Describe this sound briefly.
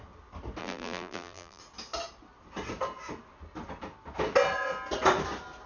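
Dishes, pots and cutlery clattering and clinking as kitchenware is rummaged through and moved about.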